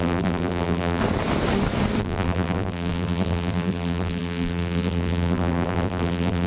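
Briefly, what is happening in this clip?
Quadcopter drone's electric motors and propellers humming steadily, heard from the drone's own onboard camera, with wind noise on the microphone.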